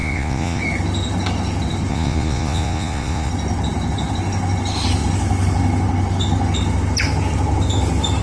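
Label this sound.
otter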